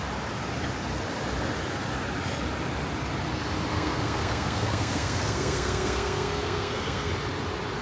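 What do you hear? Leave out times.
Steady street traffic with several vehicles passing.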